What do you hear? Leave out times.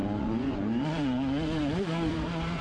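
Dirt bike engine heard close up from the rider's chest.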